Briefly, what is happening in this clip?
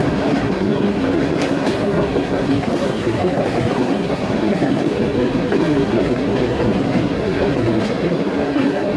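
Freight train of tank cars rolling past behind BNSF diesel locomotives: a steady rumble with wheels clattering over the rail joints.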